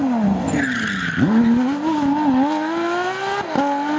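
Porsche 911 GT3 rally car's flat-six engine passing at speed. The revs fall as it lifts off, with a short squeal about a second in. It then picks up sharply and climbs through the revs, with a quick upshift near the end.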